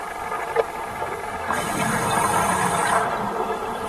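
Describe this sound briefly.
Scuba diver breathing through a regulator underwater.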